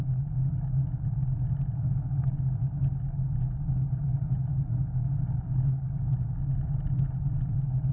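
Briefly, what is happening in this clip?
Wind rushing over a cyclist's action-camera microphone while riding, a steady loud rumble.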